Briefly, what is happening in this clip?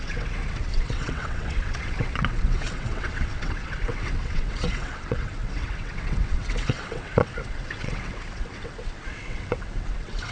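Paddling a plastic sit-on-top kayak on calm sea: paddle blades dipping and splashing, with irregular clicks and knocks of the paddle against the hull.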